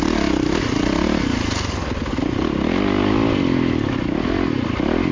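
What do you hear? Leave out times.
Yamaha dirt bike's engine running hard while being ridden, heard up close from the bike itself, its revs rising and falling again and again with the throttle.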